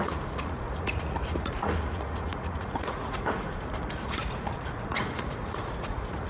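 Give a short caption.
Tennis rally on a hard court.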